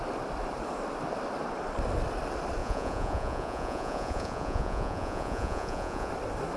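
Shallow stream running over a stony riffle, a steady rushing, with gusts of wind rumbling on the microphone.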